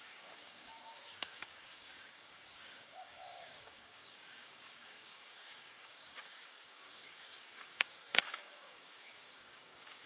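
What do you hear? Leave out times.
Insects, crickets by the sound, chirring in a steady high-pitched drone, with a few scattered sharp clicks.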